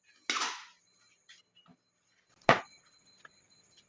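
Cables and connectors being handled on a tiled floor: a short rustling swish about half a second in, a single sharp knock a little under three seconds in, and a few light clicks.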